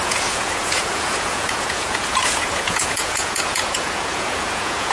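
Tin camp cookware being handled: a run of small, sharp metallic clicks and taps, about five a second, over a steady faint hiss.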